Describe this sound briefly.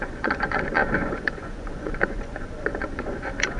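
Hang glider's sail fabric rustling and flapping in the wind, with frequent scattered clicks and knocks from the frame and harness fittings.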